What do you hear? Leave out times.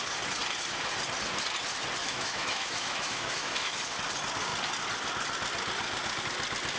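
International 428 small square baler running behind a John Deere Model B tractor: a steady, dense mechanical clatter from the baler's moving parts over the tractor's two-cylinder engine running.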